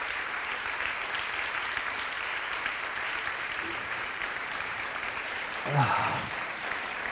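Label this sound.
applause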